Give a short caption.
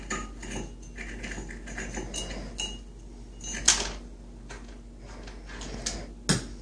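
Toy army men rattling and clinking inside a mug as a cat paws and fishes at them: a string of irregular clicks and knocks.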